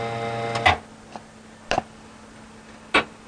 Splat! Cakes N Such - The Pulling of Espresso Shots
This is an audio recording of tamping fresh espresso grounds, pulling the shots, and then pouring them into a cup. This audio was captured in a small building in the morning.
Georgia, United States of America, 21 February 2020, ~10:00